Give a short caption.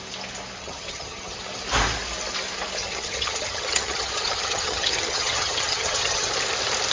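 Floured pieces of Banga Mary fish deep-frying in hot oil in a copper pot: a steady sizzle of bubbling oil.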